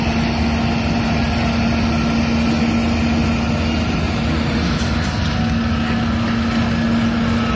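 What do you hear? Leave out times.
CAT 320C excavator's diesel engine running steadily under work load with a higher whine over it while it digs and swings.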